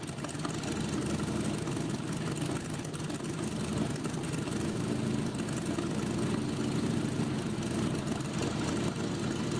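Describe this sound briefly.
Aircraft engine mounted on a car, running steadily at idle and turning its propeller.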